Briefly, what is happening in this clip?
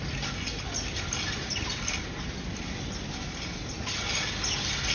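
Wheelchair rolling along a hard corridor floor, its wheels and frame rattling and clicking steadily.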